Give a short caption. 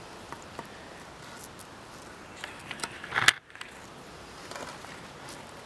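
Steady outdoor background noise with faint scattered clicks.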